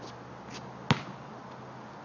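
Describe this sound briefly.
Basketball thudding on an asphalt court during free-throw shooting: about nine single sharp bounces at uneven intervals.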